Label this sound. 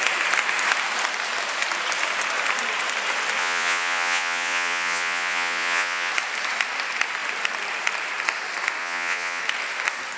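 applause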